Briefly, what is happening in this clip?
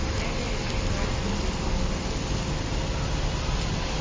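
Steady hiss and low rumble of a street-side pork-skewer grill stall.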